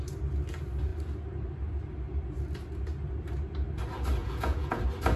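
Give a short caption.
Plastic food pouch being handled and torn open.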